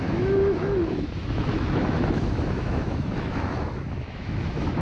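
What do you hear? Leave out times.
Wind buffeting an action camera's microphone during a fast descent down a snowy slope, mixed with the hiss of the rider sliding over snow.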